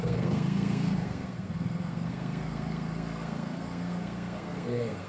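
An engine running steadily, loudest for the first second or so and then level.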